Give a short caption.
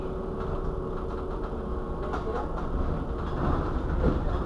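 Irizar ie tram electric bus standing at a stop: a steady hum with a low rumble and a few held tones, with faint clicks now and then.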